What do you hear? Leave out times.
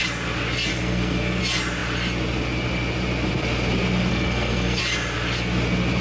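Balfour Samurai buzz saw running steadily as sticks of firewood are fed through it and cut into smoker chunks.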